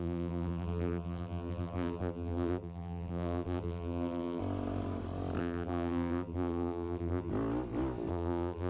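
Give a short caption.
Yamaha YFZ450R sport quad's single-cylinder four-stroke engine, through a Rossier R5 full exhaust, revving up and down over and over as the quad is ridden hard on a dirt trail, with a few knocks from the machine over the ground.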